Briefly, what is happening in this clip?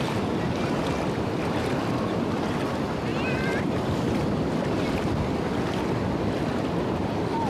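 Sea surf washing onto a sandy beach, a steady rushing noise, with wind on the microphone.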